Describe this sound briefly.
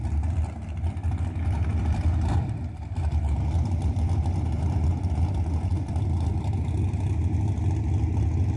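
601-cubic-inch big-block Ford V8 of a bracket-racing dragster idling loudly at the starting line, with another dragster's engine running alongside.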